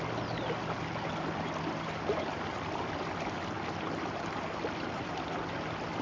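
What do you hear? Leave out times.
Small woodland stream running high after heavy rain, rushing and burbling over a submerged log in a steady wash of water noise.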